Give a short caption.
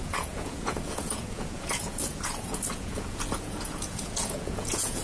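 Close-miked chewing of rice, chicken and crispy fried potato strips eaten by hand: irregular wet mouth clicks and small crunches, with a few sharper snaps.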